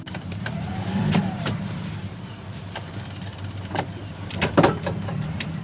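A sailing yacht's inboard diesel engine running steadily at low revs while the boat manoeuvres into a berth. A few sharp knocks sound over it, the loudest a little before five seconds in.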